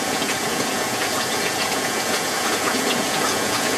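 CNC plasma torch cutting steel plate on a water table, the arc at the water's surface: a steady hiss with faint crackling throughout.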